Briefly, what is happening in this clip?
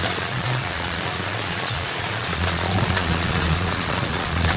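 A steady, even hiss of noise with a low, uneven pulsing hum beneath it.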